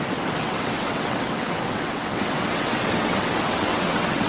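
Whitewater rapids of a mountain river pouring between boulders: a steady, unbroken rush of water.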